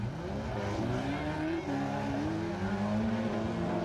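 Demolition derby cars' engines revving hard on a dirt track, their pitch rising and falling repeatedly with throttle and gear changes.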